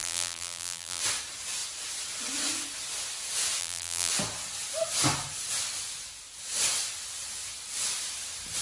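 Thin plastic masking sheeting rustling and crackling as it is unfolded and shaken out, in irregular swishes, with a few low thumps near the middle.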